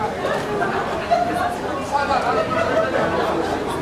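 Indistinct talking and chatter from several people.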